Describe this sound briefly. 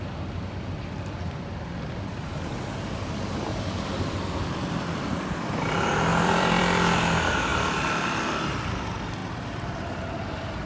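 A car driving past.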